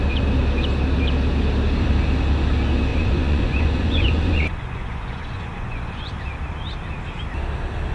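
Outdoor ambience of birds chirping, with short high calls scattered throughout over a steady low rumble. About four seconds in, the rumble drops away and the background turns quieter, while the chirps go on.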